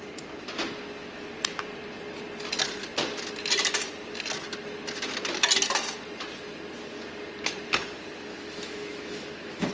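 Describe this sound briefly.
Retro udon vending machine working through its countdown cooking cycle: a steady machine hum with scattered mechanical clicks and knocks.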